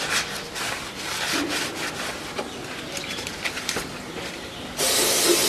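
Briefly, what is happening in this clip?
Aerosol can of carburetor cleaner spraying onto an oily oil pan to wash off spilled engine oil.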